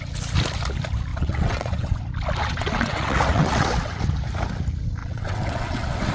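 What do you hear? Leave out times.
Water splashing and sloshing as people wade and work a net in a shallow muddy pond, coming in irregular swells several times, over a steady low rumble.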